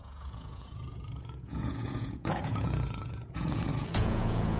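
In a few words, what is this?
lion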